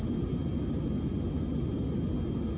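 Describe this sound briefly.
Steady cabin noise of an Airbus A320-family airliner in flight: a dense low rumble of engines and airflow with a thin, steady high whine over it.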